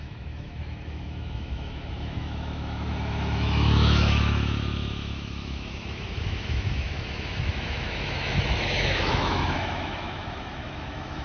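Two road vehicles passing close by, one about three and a half seconds in and another about eight and a half seconds in, each swelling and then fading away.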